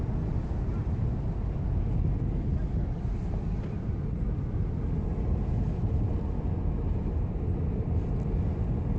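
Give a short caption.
Steady road noise inside a moving car: tyres running on a concrete road with engine hum, a low continuous rumble.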